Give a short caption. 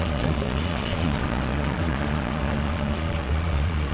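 Rollback tow truck's engine running steadily under load while its winch drags a car up the bed.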